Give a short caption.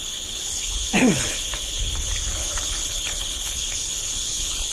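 Steady high insect drone, crickets or cicadas.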